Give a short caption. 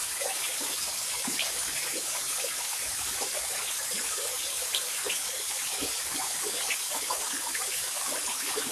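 Thin waterfall trickling in strands over a rock ledge into a shallow creek pool: a faint, steady splashing hiss with small drips and ticks.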